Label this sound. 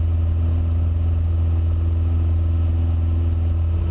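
airplane engine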